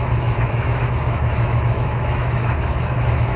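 Sanitizer wipe rubbed back and forth over a waterproof massage-table sheet: a quick repeated swishing, about two to three strokes a second, over a steady low hum.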